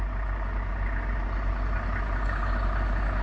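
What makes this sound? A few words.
fire engine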